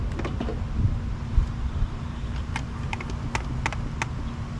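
Metal clicks and clinks of 727 automatic transmission parts being handled as a clutch drum is lifted out of the case, with a dull thump about one and a half seconds in; a cluster of sharp clinks follows a little past halfway.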